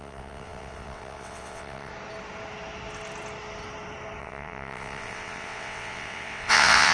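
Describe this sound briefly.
Airbus A320neo taxiing with its engines at idle: a steady two-tone hum over a low rumble.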